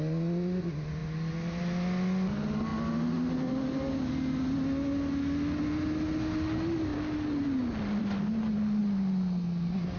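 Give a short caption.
BMW motorcycle engine under way, its note rising and falling as the rider accelerates, shifts and eases off, with wind rushing over the microphone.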